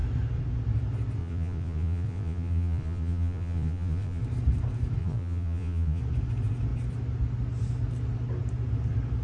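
A steady low hum and rumble throughout, at an even level.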